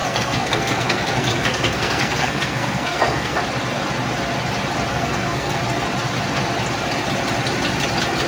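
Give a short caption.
Gear grinding machine running, its wheel grinding the teeth of a steel gear: a steady machine noise with a fine crackling hiss and a few sharp clicks.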